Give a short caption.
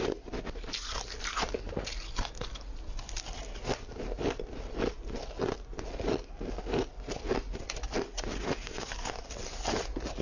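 Shaved ice being chewed, close-miked.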